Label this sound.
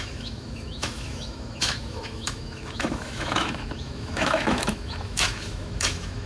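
hoe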